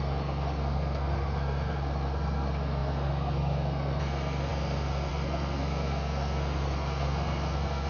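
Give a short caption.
12V camper air conditioner running steadily with its compressor at speed setting 4, a constant hum of fan and compressor under a load of about 51 amps.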